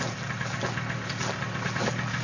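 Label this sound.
engine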